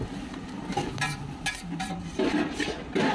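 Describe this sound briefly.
Metal spatula and scraper clanking and scraping on a flat iron griddle (tawa) as parathas are flipped and seekh kabab is chopped on its surface: irregular clinks, taps and scrapes.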